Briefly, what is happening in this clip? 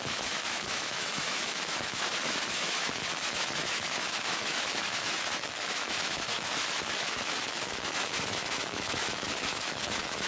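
Heavy rain falling.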